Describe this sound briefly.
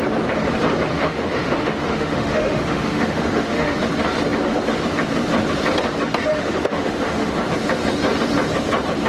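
Steam-hauled train running, heard from a carriage window: the locomotive working ahead with steady hiss and exhaust, and the coach wheels clattering over the rails.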